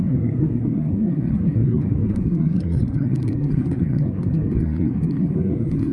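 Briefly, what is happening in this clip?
Steady, loud low rumble inside the cabin of a Boeing 737-800 in flight, from its CFM56 jet engines and the rushing airflow while it climbs after takeoff.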